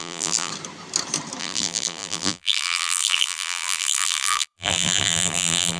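Light clicks, taps and scrapes of hands working small parts in an electric wood cutter's motor housing: a screwdriver at the field coil and brush-holder leads, and the plastic end cover being handled. The sound cuts out briefly twice.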